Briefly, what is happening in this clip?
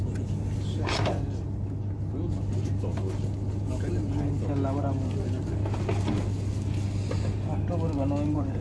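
Steady low hum and rumble of a moving passenger vehicle heard from inside the cabin, with passengers talking faintly in the background.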